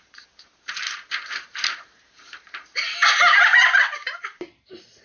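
Girls laughing: short breathy giggles, then a loud burst of high-pitched laughter about two and a half seconds in that lasts a second and a half.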